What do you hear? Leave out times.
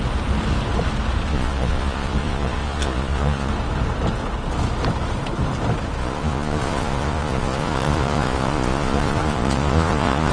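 Heavy rain hitting a car's roof and windshield, heard from inside the moving car over a steady low rumble of engine and road.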